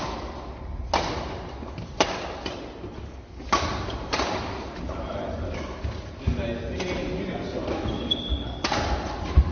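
Badminton racket strings striking a shuttlecock in a doubles rally, sharp hits coming at uneven intervals about a second apart, echoing in a large sports hall.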